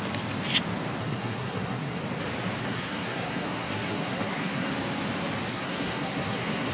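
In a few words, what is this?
river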